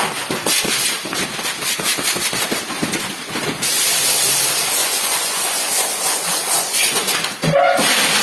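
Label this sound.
squeegee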